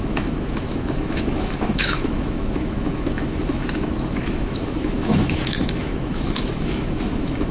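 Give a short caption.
Close-miked chewing of soft vegetable pasta and a meatball: wet mouth smacks and clicks at irregular intervals over a low, steady background hum.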